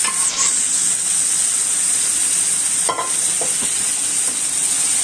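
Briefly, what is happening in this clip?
Hot oil tempering with dried red chillies and curry leaves sizzling steadily around a banana stem and dal kootu in a nonstick pan.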